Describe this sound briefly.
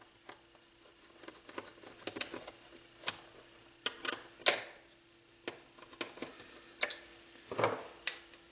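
Screwdriver work on a turntable's metal motor bracket: irregular light clicks, scrapes and a few sharper knocks as the mounting screws are backed out. A faint steady hum runs underneath.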